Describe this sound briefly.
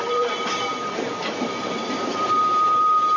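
Manx Electric Railway electric tram under way, heard from aboard an open car: steel wheels rumbling and clicking over the rails.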